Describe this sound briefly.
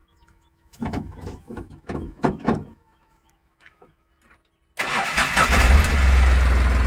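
Ashok Leyland Dost light truck's diesel engine, heard from inside the cab.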